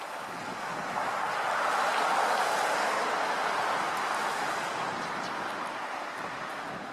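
A vehicle passing: its road noise swells to a peak about two and a half seconds in, then fades away.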